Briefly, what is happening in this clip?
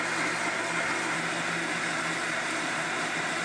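Countertop blender running at high speed, puréeing leafy greens with liquid.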